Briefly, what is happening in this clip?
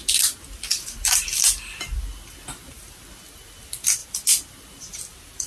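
Shrimp shells being peeled off by hand: faint, irregular crackling clicks as the shells snap and tear away.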